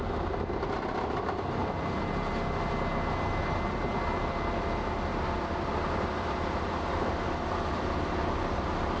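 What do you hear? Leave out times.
Large drum wood chipper and its diesel engine running steadily under load.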